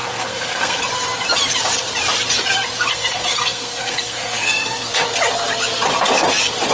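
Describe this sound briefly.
Metal clinks and knocks from work on the rear bumper mounting bolts under a Ford F100.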